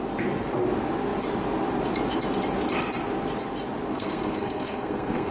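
Long steel grooming scissors snipping through a West Highland terrier's head fur: one snip about one and a half seconds in, then several runs of quick snips.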